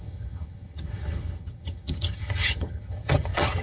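A plastic 12-inch paper trimmer being set down on a craft cutting mat with the paper page: soft sliding and rustling of paper, then two sharp knocks about a third of a second apart near the end.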